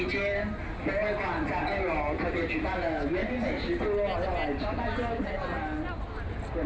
中山美術公園, Taipei City - Walking through the park
First Full Moon Festival, Traffic Sound, A lot of tourists
Please turn up the volume
Binaural recordings, Zoom H4n+ Soundman OKM II